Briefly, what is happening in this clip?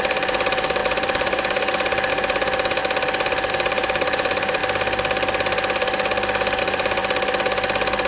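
Film projector running steadily, a constant mechanical whir of its film-advance mechanism with a few fixed steady tones and no change in level.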